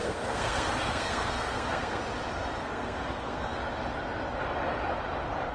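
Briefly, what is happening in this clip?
Double-stack intermodal freight train's container well cars rolling past at speed: a loud, steady rumble of steel wheels on rail, with faint clicks over the rail joints.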